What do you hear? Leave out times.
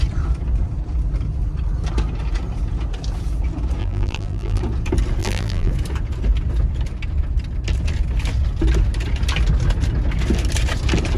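A 2020 Toyota 4Runner's 4.0-litre V6 and tyres making a steady low rumble while crawling along a rough, overgrown dirt track, heard from inside the cab.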